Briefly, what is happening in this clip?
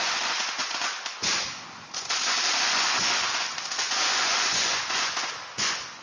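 Fireworks display.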